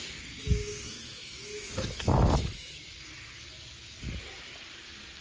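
Aerosol tyre-shine spray hissing faintly onto a tractor's rear tyre, with a few dull bumps, the loudest about two and a half seconds in.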